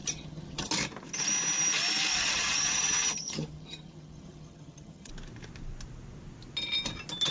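A cordless drill/driver runs a screw into the chainsaw's cylinder for about two seconds, a steady motor whine, snugging the screw rather than giving it its final torque. A few light clicks of the tool and parts follow near the end.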